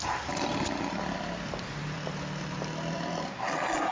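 A lion's low, drawn-out growl.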